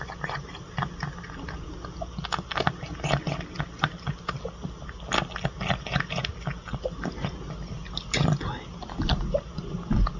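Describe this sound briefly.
A cat eating soft flaked wet food from a bowl.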